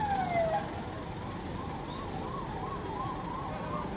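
Ambulance siren, a quick rising-and-falling yelp, with a loud downward sweep right at the start.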